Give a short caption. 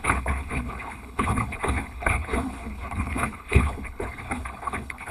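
Water slapping and rushing along the hull of an Optimist sailing dinghy under way, with irregular knocks and splashes, and gusty wind on the microphone.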